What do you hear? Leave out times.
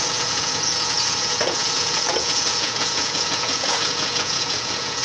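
Motor-driven soil mixing machine running steadily, churning moist clay soil between its rollers, with a few sharp knocks scattered through the steady noise.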